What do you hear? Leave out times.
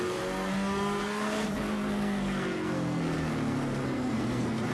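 Racing car engine heard from inside the cockpit, revving hard with its pitch climbing and dropping again and again through the gears.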